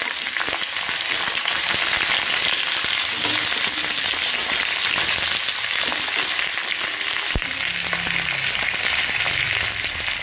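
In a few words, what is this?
frying oil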